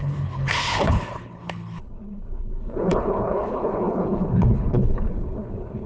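Sling shooting with 3D-printed projectiles aimed at a plywood target: sharp snaps and knocks, a close pair about a second in, then three more, the loudest near the end, over a steady rushing background.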